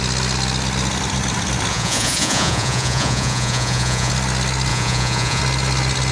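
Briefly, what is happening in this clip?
Tractor engine running steadily.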